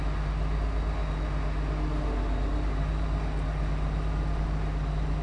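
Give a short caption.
Case IH 2388 combine's diesel engine running steadily with a deep hum.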